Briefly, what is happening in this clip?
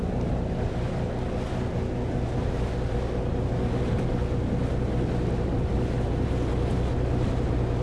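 Fishing boat's engine running steadily at low speed: a constant low drone with a thin steady hum above it, over the rush of water along the hull.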